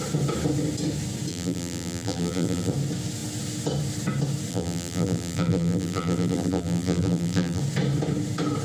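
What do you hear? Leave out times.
Metal spatula scraping and clattering against a steel wok while food sizzles, over a steady hum.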